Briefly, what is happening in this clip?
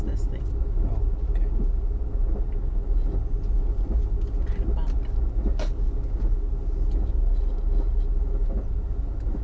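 Steady low rumble of an Amtrak passenger train car rolling along the rails, heard from inside the car.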